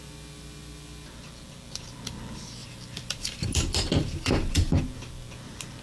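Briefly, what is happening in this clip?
Rivas film tape splicer worked by hand: a low steady hum.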